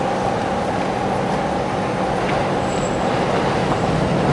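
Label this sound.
city noise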